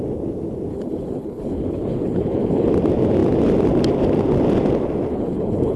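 Wind buffeting the microphone of a camera on a mountain bike riding fast down a dirt trail, mixed with the rumble and light rattle of the bike over the rough ground. It grows louder toward the middle as speed builds.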